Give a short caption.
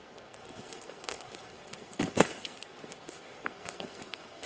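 Bark being peeled from a freshly felled log: irregular cracks and snaps, with a few longer tearing rips as strips come away.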